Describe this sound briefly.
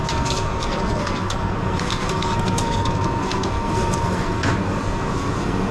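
Steady machinery hum of a factory workroom, with a thin steady tone running through it and scattered light clicks and clatter, as of desserts and trays being handled.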